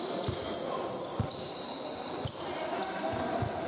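Basketball game on a wooden sports-hall floor: many short, high squeaks of shoes on the court, a ball thumping on the floor every second or so, and indistinct shouts from players, all echoing in the large hall.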